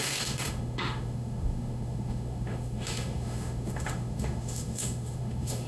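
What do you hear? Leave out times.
Washi tape and planner paper being handled on a table.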